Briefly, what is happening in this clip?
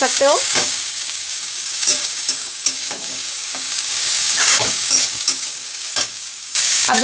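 Chopped cabbage sizzling in hot oil in a kadhai as a spatula stirs it, with repeated sharp scrapes and knocks of the spatula against the pan.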